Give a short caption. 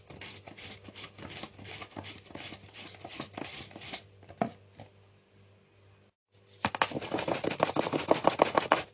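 A peeled carrot being shredded on a green plastic hand grater over a plastic bowl: rapid rasping strokes in runs.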